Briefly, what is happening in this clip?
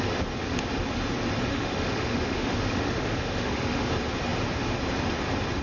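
CB&Q E5 diesel locomotive, with its twin EMD 567 engines, running as it approaches at the head of a passenger train: a steady, even rumble.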